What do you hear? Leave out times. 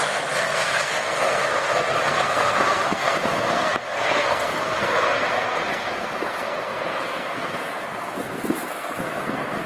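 Twin jet engines of an Airbus A320 at takeoff thrust.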